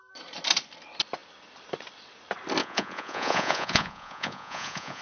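Handling noises inside a car: a run of sharp clicks and knocks with rustling, and a louder stretch of rustling about two and a half to three and a half seconds in.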